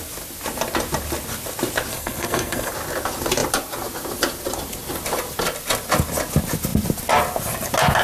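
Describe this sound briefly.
Hand-held Torx T20 screwdriver backing screws out of a washer's sheet-metal rear panel.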